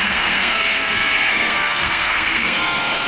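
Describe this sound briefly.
Steady hiss of steam venting from a standing LMS Stanier Black Five 4-6-0 steam locomotive, No. 45407.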